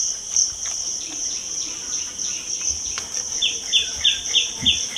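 Steady high-pitched drone of crickets. From about two thirds of the way in, a bird calls in a quick run of short descending chirps, about three a second.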